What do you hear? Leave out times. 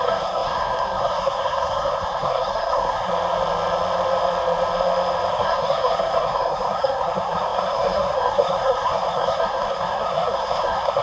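Electric motors and propellers of the camera-carrying drone whirring steadily, heard from on board, with a high whine over the drone.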